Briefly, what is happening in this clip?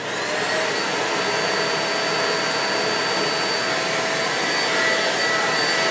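Deerma DX700 600 W corded stick vacuum cleaner switched on, its motor spinning up within a moment to a steady run: a rushing-air hiss with a thin, high motor whine. It measures about 60 to 70 dB a little more than a hand-span away.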